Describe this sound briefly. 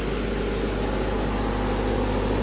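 Doosan 30 kVA diesel generator running steadily under electrical load from an inductive load bank.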